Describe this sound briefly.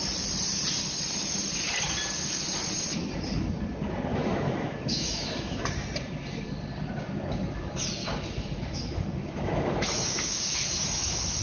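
Six-cavity PET bottle blow molding machine running, with a steady clattering and rattling of machinery throughout.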